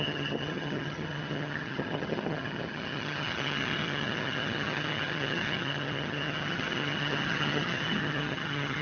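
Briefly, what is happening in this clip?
Steady road noise of a Honda motor scooter riding through town traffic.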